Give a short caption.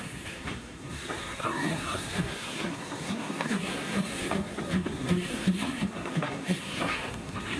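GWR 1500 class 0-6-0 pannier tank steam locomotive No. 1501 moving off and running past, with a rhythmic exhaust chuff, hissing steam and wheels clanking on the rails.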